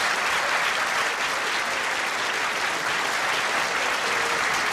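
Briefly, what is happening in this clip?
Audience applauding steadily after a joke's punchline: dense, continuous clapping with no break.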